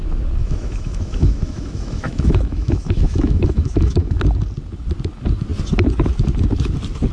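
Mountain bike, a Commencal Meta Power SX e-bike, descending a dirt singletrack: a constant low rumble of tyres on the trail and wind on the microphone, broken by frequent sharp rattles and knocks from the bike jolting over bumps.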